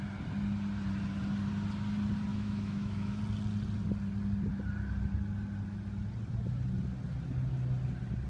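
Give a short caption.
Sports car engines, a Mercedes SL, a Dodge Viper and a Nissan GT-R among them, running low and steady as the cars roll past at walking pace.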